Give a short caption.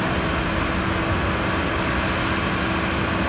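Mobile crane diesel engines running steadily.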